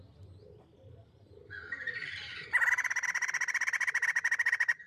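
White-crested laughingthrush calling: a louder call about two seconds in, then a loud, rapid chattering rattle of about two seconds that stops abruptly.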